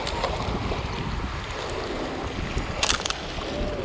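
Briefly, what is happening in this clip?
Wind buffeting the microphone over sea waves washing against shore rocks.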